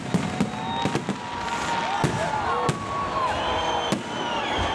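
Aerial fireworks display: shells bursting overhead in an irregular string of sharp bangs, about ten in five seconds, over a continuous hiss and crackle.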